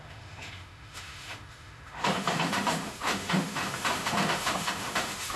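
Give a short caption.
Fork beating eggs in a small bowl.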